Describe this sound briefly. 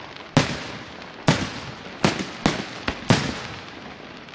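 Fireworks display.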